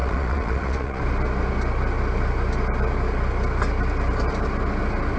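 Semi-truck's diesel engine running steadily at low speed, heard from inside the cab as a deep, even rumble.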